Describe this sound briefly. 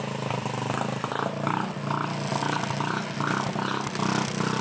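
Scooter engine running, a 150cc GY6 four-stroke single through an aftermarket exhaust, with an even pulsing beat.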